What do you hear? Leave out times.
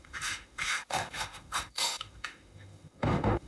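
Close-up food-prep handling sounds: a nonstick baking pan handled on flatbread, an egg cracked into a bowl, and a spoon stirring cream sauce in a glass bowl. They come as a string of taps, knocks and short scrapes.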